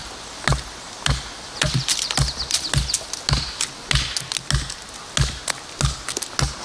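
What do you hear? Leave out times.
A large, heavy Hemlock ARES bushcraft knife chopping into a green sapling.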